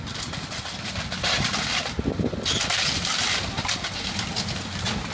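Heavy demolition machinery running with a steady low rumble, with two louder noisy bursts about a second and a half and three seconds in.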